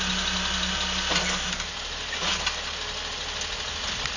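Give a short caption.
John Deere 3650 tractor's diesel engine running as it powers a rear-mounted forestry crane.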